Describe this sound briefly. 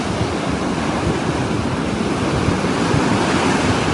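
Ocean surf: small waves breaking and washing up onto a sandy beach, a steady rush of water, with wind rumbling on the microphone.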